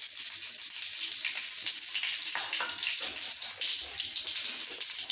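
Mustard seeds and urad dal sizzling steadily in hot oil, with scattered crackles and pops from the seeds.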